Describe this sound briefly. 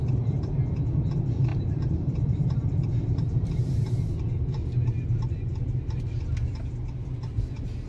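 Steady low road and engine rumble heard inside a moving car's cabin.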